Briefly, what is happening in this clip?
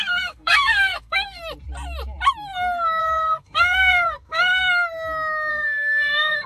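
Eight-week-old husky-malamute puppy yipping in short calls.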